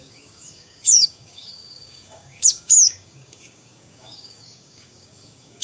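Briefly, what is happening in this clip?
White-eye (pleci) singing.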